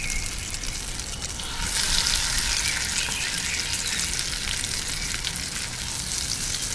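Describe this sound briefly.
Vegetables and grated carrot sizzling in a frying pan, with birds chirping throughout.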